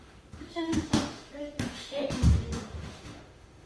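A baseball thudding and bouncing on the floor, a handful of knocks with the heaviest about two and a half seconds in, mixed with a boy's short vocal sounds.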